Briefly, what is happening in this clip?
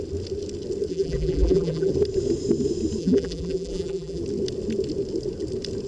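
Air bubbling and gurgling underwater from a surface-fed helmet-diving rig, over a steady hum.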